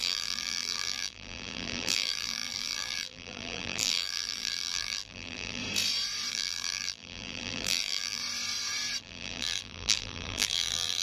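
Grinding wheel on an electric motor working a clutch-plate lining in repeated passes, about one every two seconds. Each pass drops off sharply and then builds back up.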